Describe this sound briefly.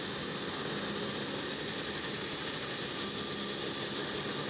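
Avro RJ100's Lycoming LF507 turbofans running on the ground with a steady, high whine.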